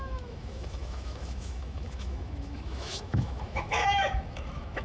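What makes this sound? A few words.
cat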